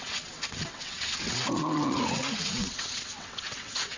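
A dromedary camel calling once: a long, low call of just over a second that starts about one and a half seconds in, over a noisy background with scattered clicks.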